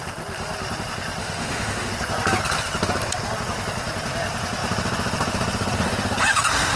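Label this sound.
motorcycle engine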